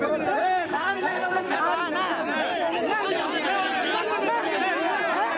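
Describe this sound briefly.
A crowd of men talking and shouting over one another in a heated argument, many voices at once at a steady loud level.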